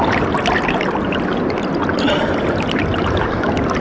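River water running and trickling steadily, with a scatter of faint small clicks.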